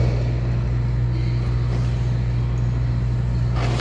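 Steady low machinery hum in a tiled indoor pool room, like pool circulation or ventilation equipment running. Near the end, a soft splash as a child in a life vest slides off the edge into the water.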